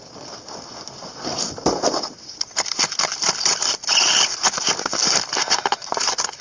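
A loaded toboggan scraping and crunching on packed snow as it is slid out of the vehicle and handled: a dense run of crackling scrapes that starts about one and a half seconds in and grows louder.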